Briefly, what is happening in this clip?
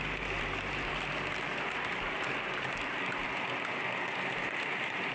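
Steady hissing rattle of an HO-scale model freight train running on its track.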